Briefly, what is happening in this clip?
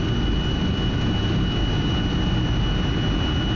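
Jet airliner's engines heard from inside the cabin during the climb just after takeoff: a steady low roar with a steady high whine over it.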